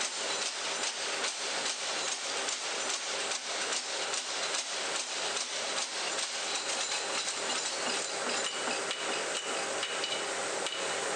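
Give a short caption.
Repeated hammer blows forging steel carving-tool blanks over a steady machine hum.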